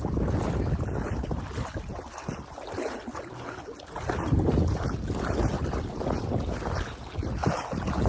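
Wind buffeting the microphone, gusting hardest near the end, over water sloshing and splashing around the legs of someone wading through a shallow river.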